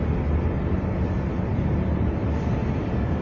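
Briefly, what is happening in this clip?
Steady low outdoor rumble of city background noise, mostly deep and even, with no distinct events.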